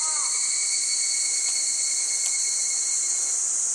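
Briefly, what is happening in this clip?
Steady, high-pitched insect chorus.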